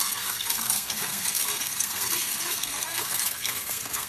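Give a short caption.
Loose coins clinking and rattling without pause as they are pushed from the tray into a coin-counting kiosk and run through its counter.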